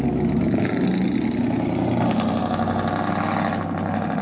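Lifted pickup truck's engine running as it drives off, a loud steady engine note.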